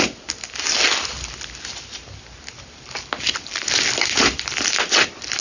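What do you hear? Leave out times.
Hands squeezing, pressing and stretching a large mass of slime, giving dense irregular clicks, pops and crackles, with two short quieter spells where the handling slows.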